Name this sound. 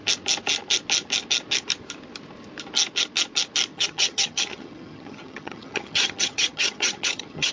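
ratchet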